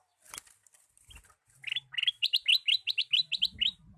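A caged ruby-throated bulbul (kutilang emas) flutters its wings with a sharp flap. About one and a half seconds in, it gives a fast run of about a dozen bright chattering notes, roughly six a second, rising at the start, that lasts about two seconds.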